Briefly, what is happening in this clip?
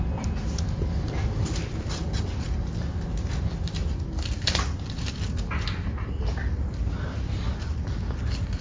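A strip of paper rustling and crinkling as it is handled and bent into a loop, with scattered light crisp clicks. A steady low hum runs underneath.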